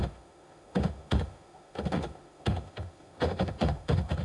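Computer keyboard typing: irregular clusters of keystroke clicks with short pauses between them.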